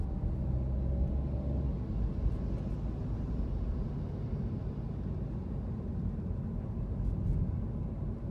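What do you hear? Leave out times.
Car driving.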